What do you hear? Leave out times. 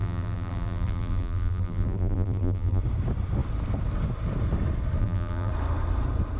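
Motorcycle engine running as the bike rides along a rough mountain road, heard from on board the bike, with road noise.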